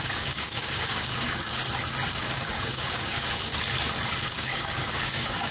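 Tap water pouring in a steady stream from a wall-mounted spout into a washbasin and swirling down the open drain: a faint, even splashing hiss.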